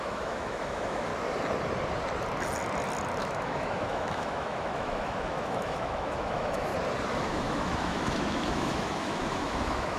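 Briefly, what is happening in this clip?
Steady rushing noise of wind on the microphone mixed with fast-flowing aqueduct water.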